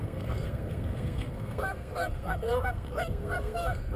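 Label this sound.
goose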